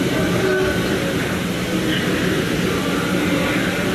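Steady background noise, low and rumbling, with faint, distant voices murmuring in it.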